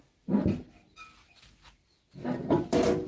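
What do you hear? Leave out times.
Metal knocks and clinks as a tractor's crown wheel and differential assembly is worked out of the cast-iron rear axle housing.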